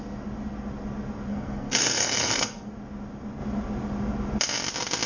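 Two short MIG tack welds on a 3-inch exhaust pipe, each a crackling, hissing arc lasting under a second, the second about two and a half seconds after the first.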